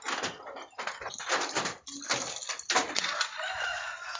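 Backyard chickens clucking, with a faint rooster crow near the end. Short scuffing clicks from footsteps on dirt run under it.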